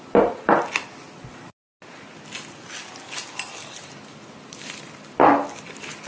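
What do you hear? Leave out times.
Plastic cling film crinkling as hands handle a film-covered glass bowl, with sharp knocks of the bowl against a wooden table.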